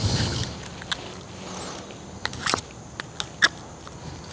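Steel pick tool clicking and scraping against a hydraulic cylinder gland as the old seals are picked out of its grooves. A brief rustle about half a second in, then a scattering of small sharp metal clicks, the sharpest about three and a half seconds in.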